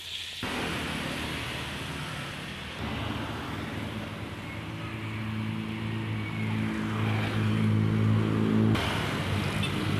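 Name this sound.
motorcycle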